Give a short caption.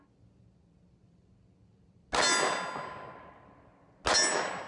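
9mm Glock 19 pistol shots, each followed closely by the ring of an AR500 steel silhouette target being hit. There are fourteen shots in strings.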